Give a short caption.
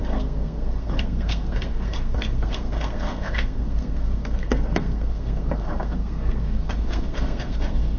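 Metal spoon stirring wet gram-flour (besan) batter in a dish, with many small irregular clicks and scrapes of the spoon against the dish, over a low steady hum.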